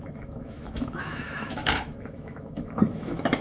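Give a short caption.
Handling noises at the table.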